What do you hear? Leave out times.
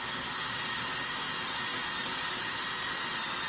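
Power tools working steel flat stock.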